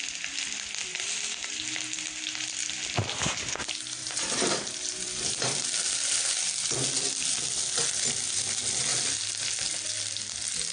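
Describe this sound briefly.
Chopped onion sizzling in hot oil with browned garlic in a pan, stirred with a spoon that knocks against the pan now and then.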